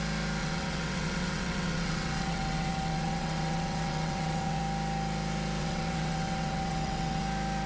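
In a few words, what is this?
tractor engine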